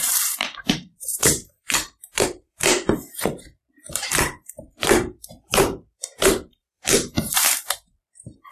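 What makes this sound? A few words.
slime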